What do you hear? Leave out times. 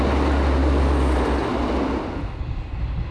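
Class 156 diesel multiple unit passing close below, the rumble of its underfloor diesel engines and wheels on the rails building to a steady low drone.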